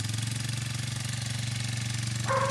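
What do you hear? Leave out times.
ATV (quad bike) engine running as it drives around.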